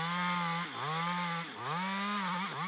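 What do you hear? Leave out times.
Two-stroke chainsaw cutting into the base of a tree trunk at high throttle, its note wavering down and up as the chain loads and frees in the wood.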